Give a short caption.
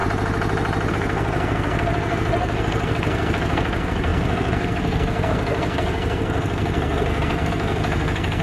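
Single-cylinder diesel engine of a Korean walk-behind power tiller (gyeongungi) running steadily under way, a fast even chugging.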